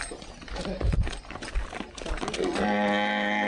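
A cow lets out one long, steady moo near the end, after a stretch of soft thuds and scuffs of steps on a dirt path.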